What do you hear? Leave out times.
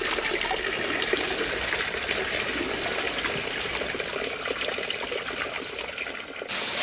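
Pump-fed water running and splashing into a small stone-edged garden pond.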